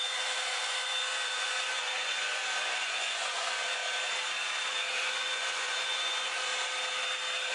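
Revlon One-Step hair dryer brush running on its cool setting: a steady, kind of loud rush of air with a high motor whine.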